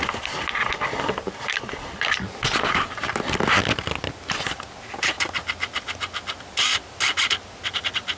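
Close handling noises: scrapes and sharp clicks of objects being moved and worked by hand, with two runs of rapid, even clicking, about eight a second, in the second half.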